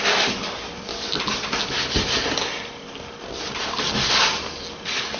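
Knife cutting through stacked whole wheat bread slices on a bamboo cutting board: soft rasping strokes with a few light knocks of the blade on the board.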